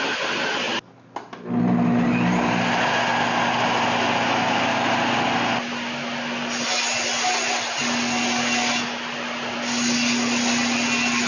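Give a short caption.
Portable table saw's motor starting up with a rising whine and running steadily with no load.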